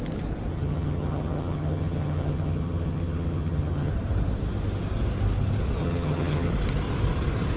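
Steady city street noise with traffic passing, heavy in the low end, and a few faint clicks about half a second to half a second in.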